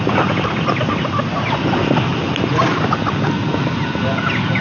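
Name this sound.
birds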